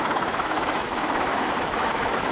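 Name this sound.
helicopter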